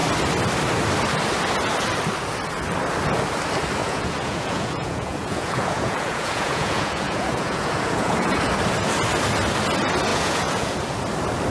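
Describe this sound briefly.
Small surf breaking and washing up on a sandy beach.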